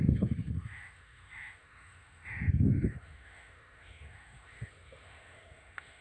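Crows cawing repeatedly in short calls. Two loud low rumbles on the microphone, at the start and about three seconds in, stand out above the calls.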